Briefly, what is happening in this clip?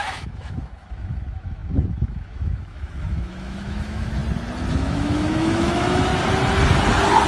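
A motor vehicle's engine running over a rushing road noise.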